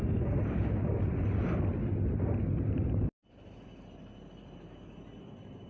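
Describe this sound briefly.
Road and wind noise from inside a moving car: a loud, steady low rumble.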